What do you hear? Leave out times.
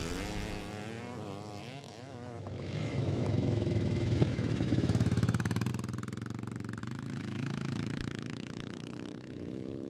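Vintage pre-1965 scrambles motorcycles racing past, their engines revving and easing off so the engine note keeps rising and falling.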